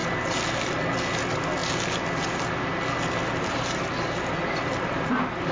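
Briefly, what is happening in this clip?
A plastic food container's lid knocked and lifted off.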